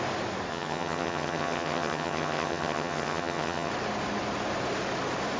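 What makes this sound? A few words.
car engine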